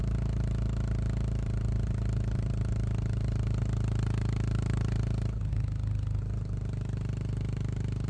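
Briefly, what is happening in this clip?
Yamaha SR400 single-cylinder four-stroke running through a slip-on muffler, with the bike cruising at a steady throttle.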